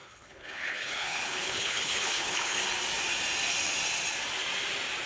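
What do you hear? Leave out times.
Sliding mitre saw starting up and cutting through a timber floorboard, with a dust extractor drawing through its hose.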